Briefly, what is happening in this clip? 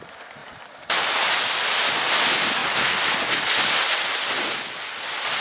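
A smoke grenade hissing loudly.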